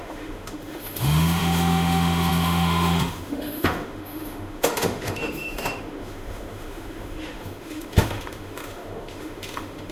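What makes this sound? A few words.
desoldering gun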